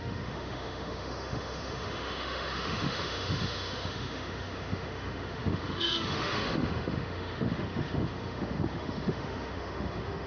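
Street traffic heard while riding on a two-wheeler: a steady rumble of engine and road noise with vehicles passing. About five and a half seconds in there is a brief, louder burst of noise with a short high tone.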